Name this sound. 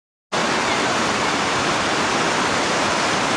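waterfall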